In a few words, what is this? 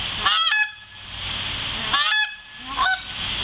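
goose call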